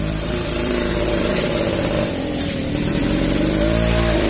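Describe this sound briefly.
Small motorcycle engine running steadily and growing louder.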